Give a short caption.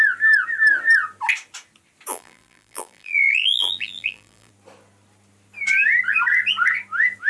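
White-rumped shama singing: phrases of fast repeated slurred whistled notes and higher single whistles, broken by short pauses, with sharp clicks scattered between the phrases.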